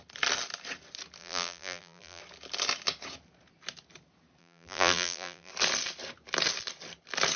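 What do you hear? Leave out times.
Slime being squeezed and pressed by hand.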